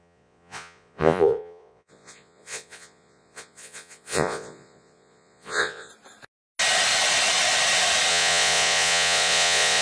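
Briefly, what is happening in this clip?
A few scattered short sounds.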